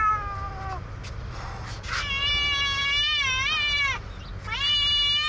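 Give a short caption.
Young cats meowing again and again to beg for food.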